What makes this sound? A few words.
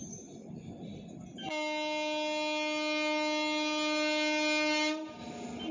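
train horn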